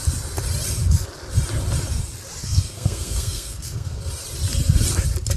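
Wind buffeting a clip-on lavalier microphone worn by a BMX rider as he rides, an uneven low rumble that rises and falls, over the hiss of the bike's tyres rolling on the skatepark surface. A few short knocks come through, about half a second in and twice near the end.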